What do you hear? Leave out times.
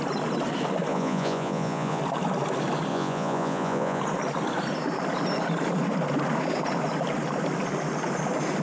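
Water running steadily in a small stream channel, a continuous even rush with no distinct events.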